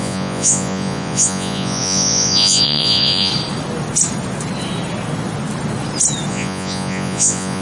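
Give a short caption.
Birdsong from a looped recording.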